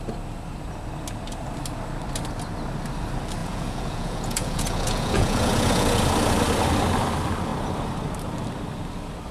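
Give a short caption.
A car passing by.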